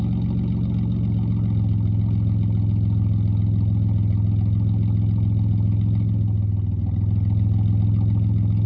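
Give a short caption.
2007 Dodge Grand Caravan's 3.3-litre V6 through a straight exhaust, muffler and resonator deleted, exiting through a turn-down pipe after the catalytic converter.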